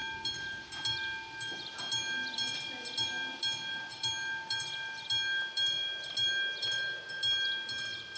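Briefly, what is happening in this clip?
Mechanical warning bell of an AŽD 71 level-crossing signal ringing continuously in rapid even strokes, a sign that a train is approaching.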